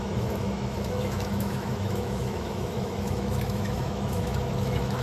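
Hot cooking water pouring in a thin stream from a steel pot into a stainless steel sink, a steady splashing trickle as boiled balut eggs are drained, over a low steady hum.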